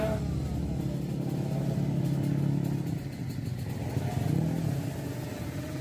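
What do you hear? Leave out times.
Drag-race motorcycle engines running in the paddock.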